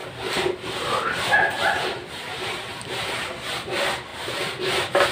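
Whiteboard eraser wiping marker writing off a whiteboard in repeated back-and-forth strokes, with a brief squeak about a second in.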